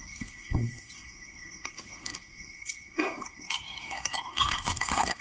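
Crisp nippattu (deep-fried rice crackers) crunching, with sharp crackly snaps that start about three seconds in and get louder, after a quiet start with a few faint clicks of the crackers being handled. The crackle is the sign of a well-fried, crisp nippattu.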